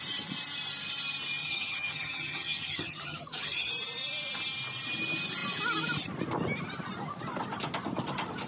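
A sharp click, then a loud steady hiss that cuts out for a moment midway and stops about six and a half seconds in, followed by a run of quick ticks.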